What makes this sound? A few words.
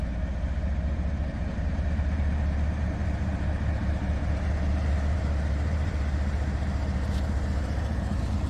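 locomotive engine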